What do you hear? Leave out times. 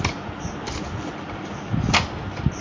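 Handling noise from unpacking a power drill kit: plastic wrapping crinkling and parts clicking and knocking against a polystyrene tray and cardboard box, in irregular bursts with no rhythm.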